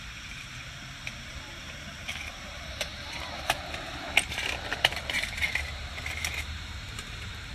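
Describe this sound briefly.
Outdoor soccer game ambience: distant voices of players and onlookers over a steady low rumble.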